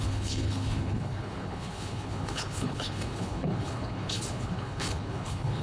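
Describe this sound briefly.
Gloved hands working inside an opened mini inverter welding machine with a screwdriver: scattered small clicks, taps and rubbing of metal and plastic parts.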